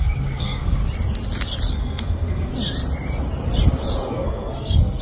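A small bird chirping over and over, short high chirps about one or two a second, over a low steady rumble.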